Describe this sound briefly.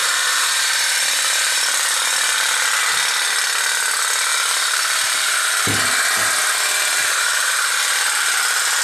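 Tin pop-pop boat's candle-heated steam boiler popping so fast that it makes a steady, loud buzz.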